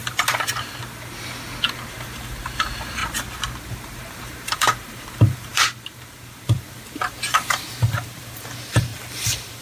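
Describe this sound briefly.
Snap-together plastic model-kit parts being handled and pressed onto a plastic car body: scattered small clicks and taps.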